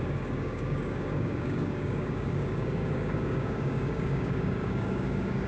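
GAZelle light truck driving slowly, its engine and road noise heard from inside the cab as a steady low hum.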